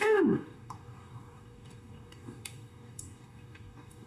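A man's appreciative "mmm" hummed twice with falling pitch right at the start, then faint swallowing and small mouth and bottle clicks as he drinks from a plastic sports-drink bottle.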